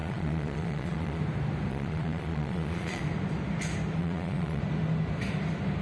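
Steady low drone of a ship's engine room with the MAN B&W ME-C two-stroke main engine running at about 86 rpm, heard from inside the engine control room. Three short hisses come through near the middle.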